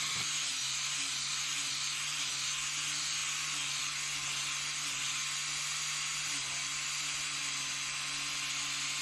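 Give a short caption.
Electric angle grinder with a copper wire cup brush running steadily, its motor hum under the dense hiss of the spinning wires scrubbing rust off a steel reinforcing bar.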